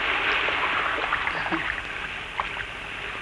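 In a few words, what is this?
surf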